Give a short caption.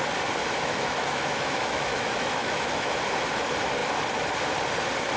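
Steady background noise.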